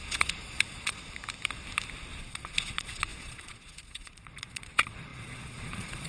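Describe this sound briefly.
Heavy storm surf and wind heard muffled through a GoPro HD's waterproof housing, with a steady wash of noise and many sharp ticks of rain and sea spray striking the case.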